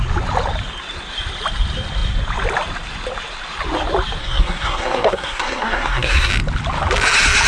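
Shallow water sloshing and splashing at the beach edge, with wind rumbling on the microphone. Near the end come two louder rushing hisses, the second lasting about a second.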